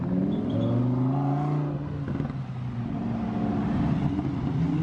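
Lamborghini Huracán's V10 accelerating hard as the car pulls away, its engine note climbing in pitch, dropping once about halfway through at an upshift, then climbing again.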